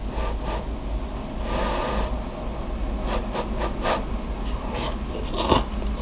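A person eating cup ramen noodles with chopsticks: a soft blow on the lifted noodles about one and a half seconds in, then slurping and chewing with small wet mouth clicks.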